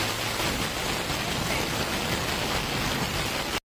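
Steady hiss of heavy hurricane rain and floodwater rushing through a flooded street, breaking off abruptly near the end.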